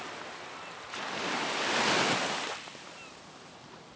Tregastel, Bretagne, France - walking on the beach [grève blanche]
Trégastel, Grève blanche, un soir.Marche sur la plage auprès des
vagues.quelques voix et mouettes au loin.Pieds dans le sable.
Trégastel Grève blanche Beach.Walking on the beach, waves
footsteps on sand.Somes voices and seagulls.
5 August, ~15:00